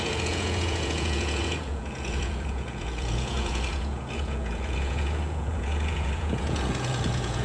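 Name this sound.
engine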